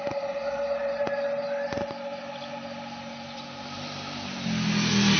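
Motorcycle engine approaching, growing louder over the last second or so. A steady hum-like tone sounds under it in the first half and fades out midway.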